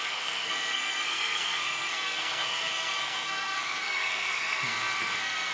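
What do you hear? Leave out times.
Electric drill with a paddle mixer running steadily in a bucket, stirring wall putty paste; the motor's whine holds on without a break and wavers slightly in pitch as the load changes.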